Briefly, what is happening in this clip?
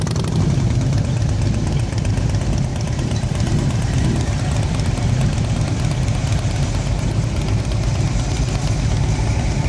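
A slow procession of classic and custom cars, with a motorcycle among them, rolling past at a crawl: a steady mix of engines running at low revs.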